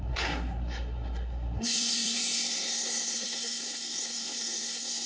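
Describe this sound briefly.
A few sharp knocks and clicks as a metal rod is set in a bench vise.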